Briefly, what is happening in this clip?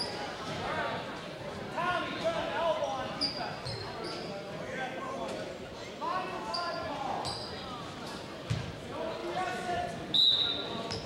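Basketball being dribbled on a hardwood gym floor, with spectators' chatter around it in a large, echoing gymnasium.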